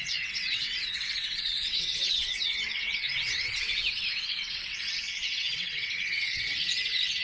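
Many caged canaries singing at once: a dense, unbroken chorus of overlapping chirps, warbles and rapid trills.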